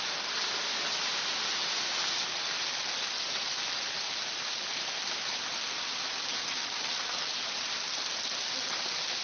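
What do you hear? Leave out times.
Heavy rain falling steadily on a paved courtyard and garden foliage: an even, unbroken hiss with no let-up.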